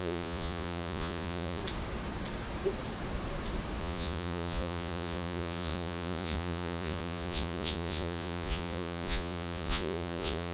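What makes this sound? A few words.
ticking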